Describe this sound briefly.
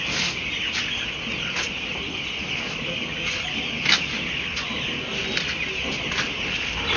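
A dense, steady chorus of many broiler chicks peeping together, with a few short sharp clicks standing out.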